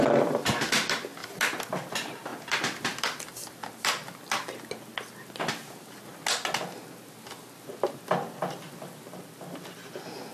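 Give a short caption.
Plastic screen bezel of a Toshiba Satellite L745 laptop being pressed by hand and clicking back into place.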